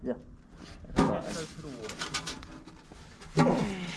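Knocks and clicks from a large aluminium pipe being handled, the sharpest about a second in and again near the end, with men's voices.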